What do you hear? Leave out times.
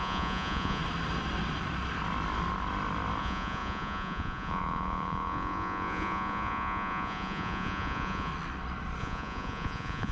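Kawasaki KX250F motocross bike's four-stroke single-cylinder engine running hard, its revs rising and falling repeatedly as the throttle opens and closes.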